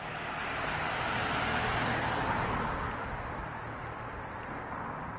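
A car driving past on the road: tyre and engine noise swells to its loudest about one and a half seconds in, then fades away.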